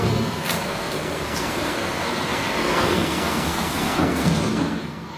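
MAN elevator car travelling down, a steady running rumble with a couple of clicks early on and sliding-door sounds. The noise eases off a little near the end.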